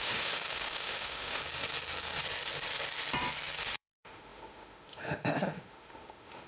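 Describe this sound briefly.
Dark batter spread thin in a frying pan, sizzling loudly and steadily.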